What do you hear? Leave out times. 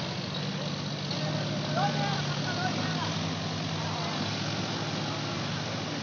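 A tractor's diesel engine running steadily at a moderate, even pitch.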